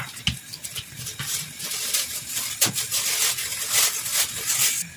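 Hands rounding balls of bread dough on a smooth work surface: a few soft pats, then a light scuffing rustle of dough and palms rubbing on the surface that stops shortly before the end.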